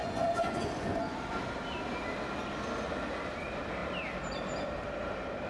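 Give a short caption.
Alstom Citadis tram running on a curved track past the listener, a steady rumble that swells as it goes by.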